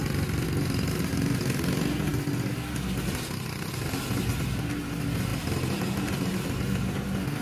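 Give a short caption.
Honda gas walk-behind lawn mower running steadily while cutting through tall, thick grass.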